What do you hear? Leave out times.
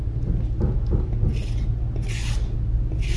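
Metal vegetable peeler scraping the skin off a red carrot in repeated strokes.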